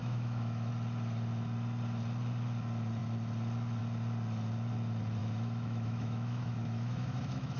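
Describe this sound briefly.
Rolls-Royce Meteor Mk IVB 27-litre V12 tank engine running steadily at a constant speed, with a deep even note.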